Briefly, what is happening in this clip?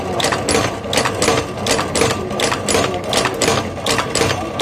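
Three-slide wire-forming machine running.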